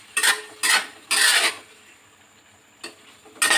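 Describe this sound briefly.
Metal spatula scraping and clinking against a honeycomb-textured stainless steel wok while stirring the food: a couple of single clinks first.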